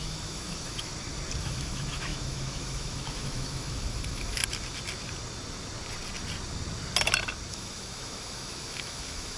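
Knife cutting into a large fish on a rock, with a few sharp clicks of the blade, the loudest cluster about seven seconds in, over a steady low rumble.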